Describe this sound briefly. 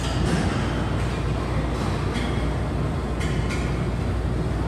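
Steady gym background noise, with a handful of sharp metal clinks and knocks from exercise machines scattered through it.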